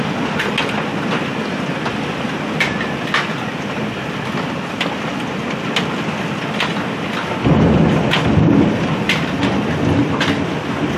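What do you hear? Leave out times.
Heavy rain pouring steadily in a hailstorm.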